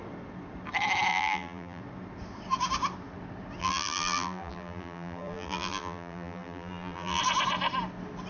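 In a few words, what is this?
goat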